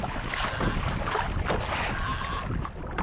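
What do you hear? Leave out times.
Wind buffeting the microphone over waves slapping and splashing against a fishing kayak's hull, with many irregular knocks.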